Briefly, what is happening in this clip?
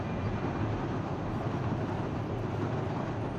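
Two NR class diesel-electric locomotives hauling a long passenger train, their engine noise building steadily as they approach.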